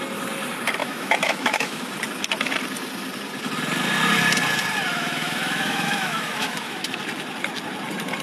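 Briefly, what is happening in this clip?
Steady vehicle engine and road noise, with scattered clicks and knocks from the phone being handled.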